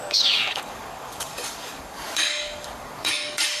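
Metal tools and parts handled on a metal workbench: a short scrape near the start, then sharp metallic knocks, one about two and a half seconds in and two close together near the end, the last ones ringing briefly.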